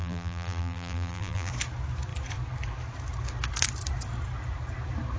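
Senegal parrot gnawing a nut held in its foot: its beak nibbles at the shell in scattered small clicks, with one sharp crack about three and a half seconds in. A steady low hum runs underneath.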